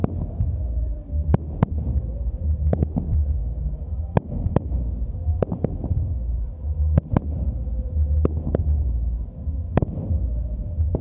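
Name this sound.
fireworks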